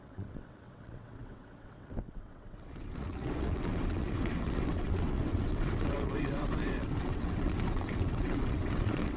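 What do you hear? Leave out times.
A four-wheel drive's engine and tyres rumbling steadily on a rough unsealed track, heard from inside the cabin.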